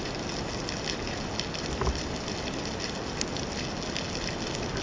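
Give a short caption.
Underwater ambience heard through a housed camera: a steady fine crackling of many tiny clicks.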